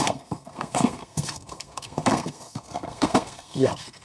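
Cardboard model-kit boxes being handled and shifted against each other in a shipping case while they are counted: a run of irregular scuffs, taps and rustles. A short spoken "yeah" comes near the end.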